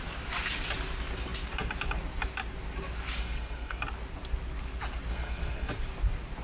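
Insects trilling on one steady high pitch, over a low steady rumble, with a few scattered sharp clicks, the strongest about five and a half seconds in.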